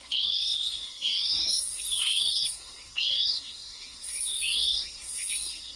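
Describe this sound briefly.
Chinese hwamei nestlings begging for food.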